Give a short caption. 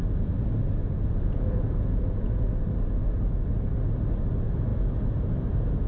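Steady cabin noise of a BMW 118d cruising on the motorway at 160 km/h: an even low rumble of road, wind and the four-cylinder diesel engine at constant speed.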